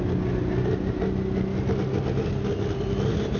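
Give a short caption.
Super stock diesel pulling truck running at full load through a pull. The engine climbs slowly in pitch.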